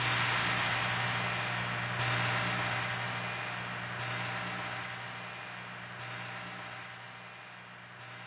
Suspense metallic sound
creepy, Suspense-metalic-sound, suspense, haunted, thrill, terror